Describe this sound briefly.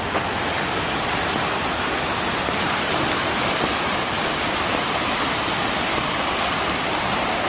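Floodwater rushing down a swollen creek and spilling over a low concrete crossing: a steady, unbroken rush of water.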